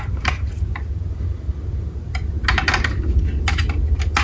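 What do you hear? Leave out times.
Light clicks and taps of a diecast metal toy police SUV being handled, its small doors and parts snapping open and shut.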